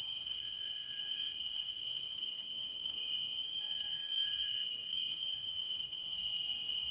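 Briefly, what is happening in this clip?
Chorus of tropical forest insects: steady high-pitched buzzing at several pitches at once.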